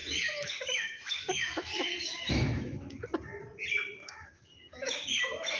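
Many small birds chirping in quick, overlapping calls, with some lower calls among them. A low thud about two and a half seconds in.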